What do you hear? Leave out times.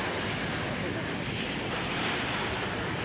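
Choppy river waves splashing and breaking against the side of a boat, under heavy wind buffeting the microphone.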